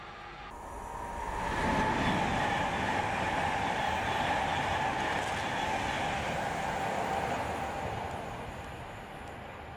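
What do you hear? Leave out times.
Class 323 electric multiple unit braking into the platform.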